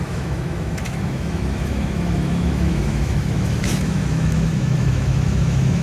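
Low, steady rumble of a motor vehicle engine that swells a little after the middle, with a few light clicks and one sharper click about three and a half seconds in.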